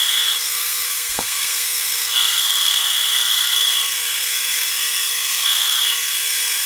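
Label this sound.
hair dryer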